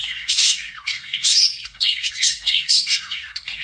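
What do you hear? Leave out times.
Budgerigars chattering without a break, a dense warble of overlapping chirps with many sharp squawks.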